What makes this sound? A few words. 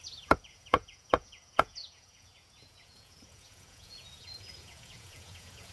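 knocking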